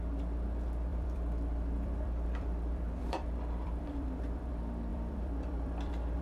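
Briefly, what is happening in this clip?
A steady low hum runs throughout.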